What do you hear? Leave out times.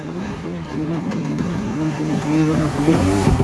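Stand-up jet ski engine running hard, its pitch rising and falling as the rider throttles on and off through turns.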